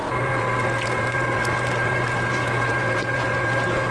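Stand mixer motor running steadily as it beats butter in the bowl, a constant hum that starts about a third of a second in.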